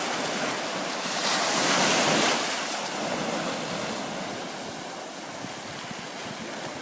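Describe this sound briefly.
Small bay waves breaking and washing up a sandy beach.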